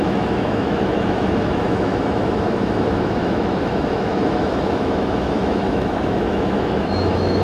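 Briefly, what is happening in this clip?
Turboprop engines of a Beech MC-12S Huron, Pratt & Whitney Canada PT6As, running on the ramp.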